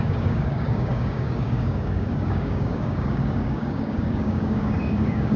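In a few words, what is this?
vehicle engine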